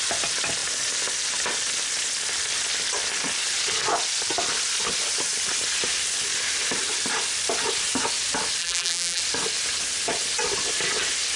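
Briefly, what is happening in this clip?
Minced meat and browned bone pieces sizzling in hot fat in a metal pot, stirred and scraped with a slotted metal spatula.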